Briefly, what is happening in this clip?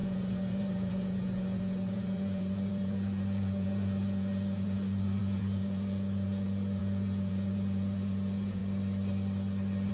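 A 500 W spindle on a CNC 3018 milling aluminum with a 3/16-inch two-flute flat end mill, cutting a shallow 2D contour: a steady machine hum with a constant tone under the cutting noise.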